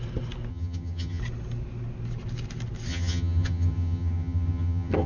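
A faint steady hum, then near the end a quick run of sharp knocks, about four a second, as a hard plastic card holder is tapped against the tabletop.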